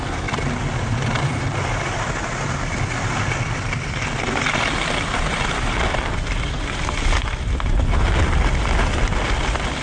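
Wind buffeting the camera microphone as a skier runs downhill, a steady deep rumble, mixed with the hiss and scrape of skis on packed snow and a few small ticks.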